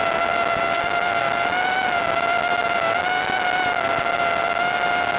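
Small FPV quadcopter's brushless motors and propellers whining steadily in flight, the pitch wavering a little up and down with the throttle.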